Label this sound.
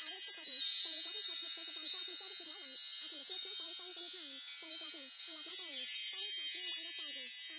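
chimes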